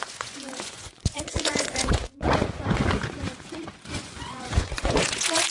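A plastic bag rustling and crinkling as hands rummage through it, in irregular crackles with a couple of louder sharp crinkles about one and a half seconds in and near the end.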